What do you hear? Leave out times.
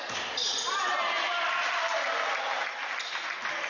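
Basketball bouncing on a gym's wooden court during live play, with players and spectators shouting, the echo of a large hall over it all.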